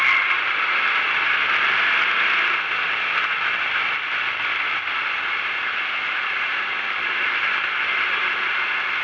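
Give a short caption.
Onboard cabin noise of a racing Volkswagen Fusca (Beetle) driven at speed on a track.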